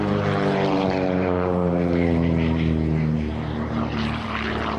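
An aerobatic biplane's piston engine and propeller passing by. The engine note falls steadily in pitch over the first few seconds, then the plane carries on loud before starting to fade at the end.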